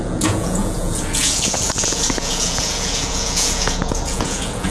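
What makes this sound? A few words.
faucet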